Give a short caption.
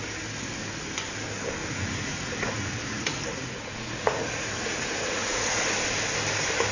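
Chopped leeks, potatoes, onion and celery sizzling in oil in a pot as they are stirred with a wooden spoon, which gives scattered light clicks and scrapes against the pan.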